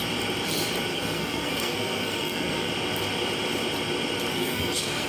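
Steady room hiss and hum, with a few faint, soft clicks and smacks of eating with the fingers from a plate.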